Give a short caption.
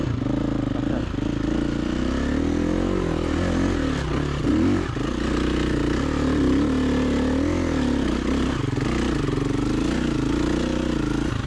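A KTM EXC-F 350's single-cylinder four-stroke engine, fitted with an FMF exhaust tip, running under way.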